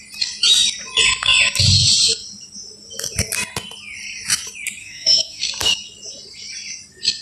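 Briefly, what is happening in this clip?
Hot oil sizzling and crackling around pitha dumplings deep-frying in a karai, in uneven spells of high crackle. A metal spatula clicks and scrapes against the pan several times as it turns them.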